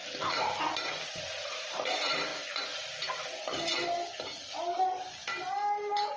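Chopped onions with turmeric and black masala sizzling in hot oil in a pressure cooker, the spices frying. A plastic slotted spoon stirs and scrapes against the pot several times in the first few seconds.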